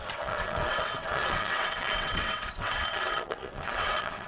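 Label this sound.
winch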